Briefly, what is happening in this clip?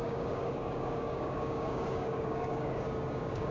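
Volvo B7TL double-decker bus heard from inside its passenger saloon on the move: a steady diesel engine and drivetrain drone with body rattles.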